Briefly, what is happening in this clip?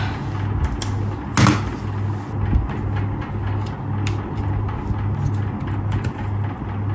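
Typing on a Logitech K380 keyboard: a quick run of soft key clicks.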